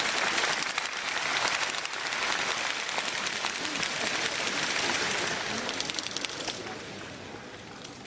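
Audience clapping, dense at first, then thinning and dying away over the last couple of seconds, with a single sharp knock near the end.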